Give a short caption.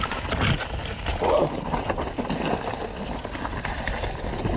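Mountain bike riding down a rough downhill trail: tyres rumbling over dirt and rock.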